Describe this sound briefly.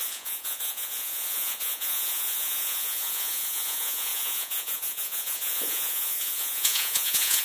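Spray paint hissing out of the nozzle in a long run of sprays with short breaks, coating a plastic part.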